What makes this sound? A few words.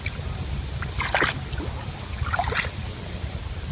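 water splash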